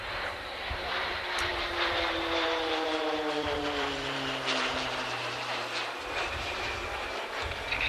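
A pair of Pilatus PC-9 single-engine turboprop trainers passing close overhead. Their engine and propeller tone slides steadily downward in pitch as they go by.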